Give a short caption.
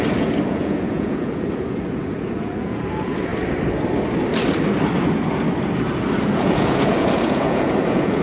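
Steel roller coaster train running along its track, a steady rumble that swells and eases as it moves through the elements.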